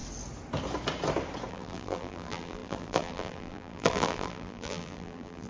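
A scattering of light clicks and knocks as small plastic craft items are handled and set down on a metal tabletop. They start about half a second in, and the loudest knock comes about four seconds in.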